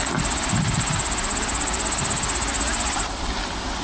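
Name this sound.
insect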